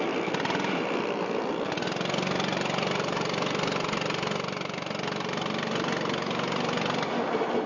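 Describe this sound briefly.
Go-kart engines running at speed, their pitch rising and falling as the karts go through the corners.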